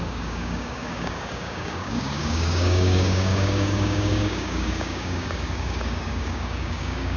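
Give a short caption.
Car traffic on a wet street.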